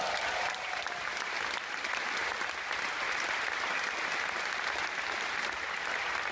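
Audience applauding: clapping breaks out suddenly and stays steady and full.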